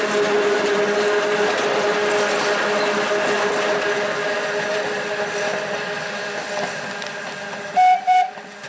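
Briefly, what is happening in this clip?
Two-car Train jaune, a metre-gauge electric train, running past on its mountain track.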